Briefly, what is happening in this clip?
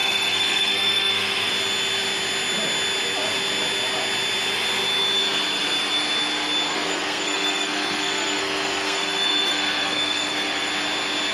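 Pet grooming blower dryer running with a steady rushing blow.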